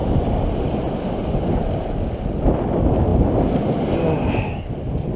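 Small waves breaking and washing on a shingle beach, with wind buffeting the microphone in a steady, heavy rumble.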